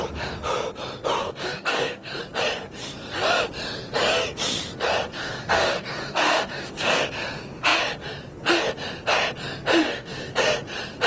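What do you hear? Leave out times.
A man panting and gasping hard for breath in quick, rhythmic breaths, winded from running sprints.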